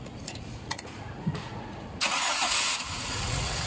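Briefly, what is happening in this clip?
Toyota 2E four-cylinder carbureted engine being started from cold with the automatic choke closed.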